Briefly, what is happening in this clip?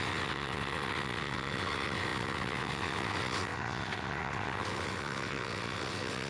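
Borewell drilling rig's engine and air compressor running steadily: a loud, even low hum under a broad rushing noise, as the bore brings up water.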